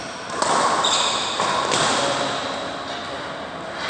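A badminton rally: several sharp racket strikes on the shuttlecock, with short high shoe squeaks on the court floor in between.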